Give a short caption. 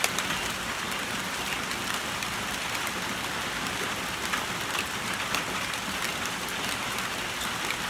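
Steady rain falling on a tin roof and on three balloons.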